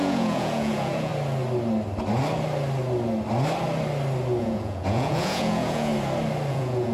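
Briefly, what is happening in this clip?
Acura Vigor's G25A inline-five engine revved through a small generic muffler, heard from behind the tailpipe. After a brief idle it gives two separate revs.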